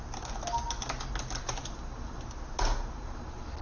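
Computer keyboard typing: a run of light key clicks as a command is typed, with one louder keystroke about three seconds in.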